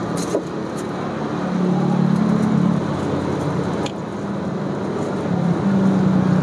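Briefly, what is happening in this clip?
Steady street traffic noise: a continuous hiss of road noise with motor vehicle engines humming up and down as they pass.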